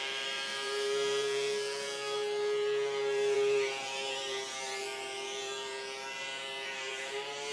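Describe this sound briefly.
DeWalt benchtop thickness planer running with a steady motor whine.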